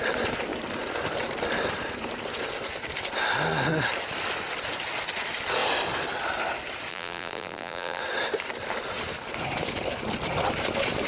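Bicycle tyres rolling over dry fallen leaves on a dirt trail: a steady rustling, crackling noise, with a brief louder pitched sound just under three and a half seconds in.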